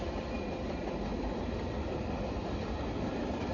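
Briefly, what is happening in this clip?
Freight cars of a passing mixed freight train rolling by on the rails: a steady rumble and clatter of steel wheels on track.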